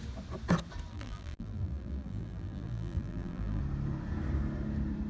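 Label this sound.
mallet and chisel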